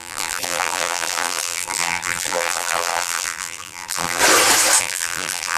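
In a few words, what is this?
water splashing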